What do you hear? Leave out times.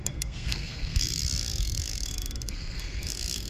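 Spinning reel cranked in bursts, its gears ticking rapidly as line is wound in against a hooked salmon during the fight, over a steady low rumble.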